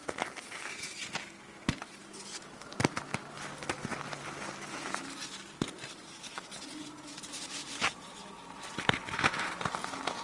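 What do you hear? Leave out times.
Reformed gym chalk, soft with a slight crust, being squeezed and crumbled by hand. It gives an irregular stream of small, crisp crackles and crunches as the chunks break apart.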